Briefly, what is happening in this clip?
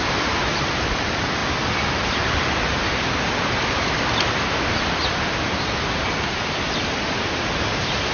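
Steady wind rushing through the trees.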